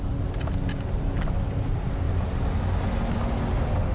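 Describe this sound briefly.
Steady low rumble of road traffic on a busy street, with a faint steady whine under it and three sharp knocks spread through it.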